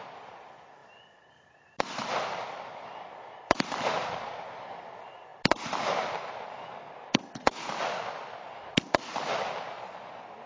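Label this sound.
fireworks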